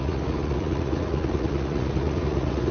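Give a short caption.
Grimmer Schmidt 175 tow-behind air compressor's engine starting: a few faint clicks.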